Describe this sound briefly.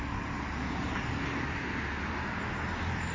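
City street traffic noise: a steady wash of passing vehicles on the road, with a low rumble.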